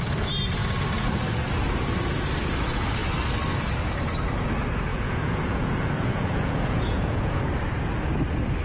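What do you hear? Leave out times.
Steady road traffic noise heard while driving through town: vehicle engines and tyres on the road, with no break or sudden event.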